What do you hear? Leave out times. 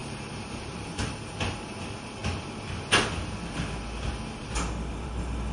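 Cafe background sound: a steady low hum of the room with a string of sharp knocks and clatters.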